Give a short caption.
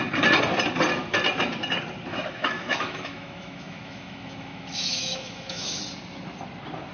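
Kobelco SK210LC-8 hydraulic excavator moving on its steel crawler tracks.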